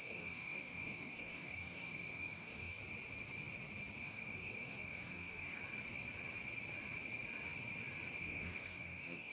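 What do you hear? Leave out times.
Steady, unbroken high-pitched insect trill, like crickets.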